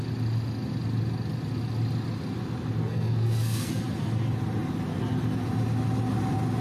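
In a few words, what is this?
diesel locomotive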